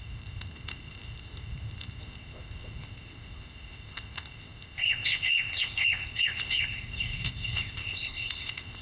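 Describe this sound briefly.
Small clicks of hard plastic toy parts being handled and fitted together, over a low steady rumble.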